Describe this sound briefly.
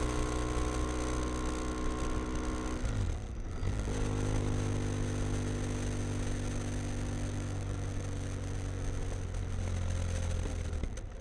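BMW F800ST's parallel-twin engine running through a Blue Flame twin-port exhaust with both baffles in, as the motorcycle rides along.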